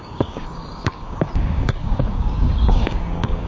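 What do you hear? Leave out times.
Outdoor football (soccer) bicycle kick: a string of sharp knocks and thuds from the ball being struck and the player landing on the grass.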